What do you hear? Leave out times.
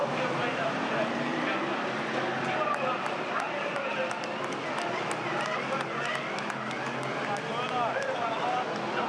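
Stock car V8 engines running around an oval track, mixed with a constant babble of voices from the grandstand.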